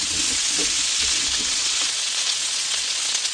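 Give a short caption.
Sausages and sliced vegetables sizzling in hot oil in a frying pan as they are stir-fried.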